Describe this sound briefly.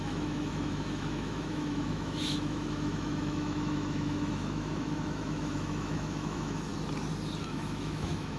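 JCB 3DX backhoe loader's diesel engine running steadily under load as the backhoe digs and loads soil. A few sharp knocks stand out.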